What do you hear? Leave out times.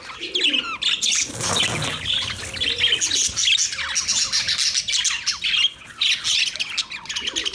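A flock of budgerigars chattering and chirping in a dense, continuous warble of many overlapping calls.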